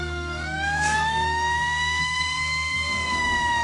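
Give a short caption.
A siren wailing.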